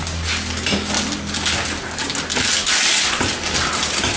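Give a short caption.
Small clicks and clinks of metal instruments and handling as workers treat a dog's wound on the floor, over a steady low hum.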